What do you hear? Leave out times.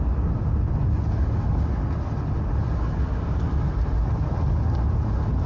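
A car driving along a road at a steady pace: continuous engine and tyre noise with a heavy low rumble.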